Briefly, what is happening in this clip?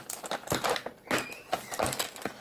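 Cardboard advent-calendar door being pried open and a card pack worked out of it: irregular crinkling, scraping and small snaps of card and wrapper. The door is stiff and the pack hard to get out.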